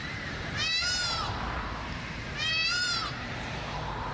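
Peacock calling: two short, wailing calls about two seconds apart, each rising then falling in pitch.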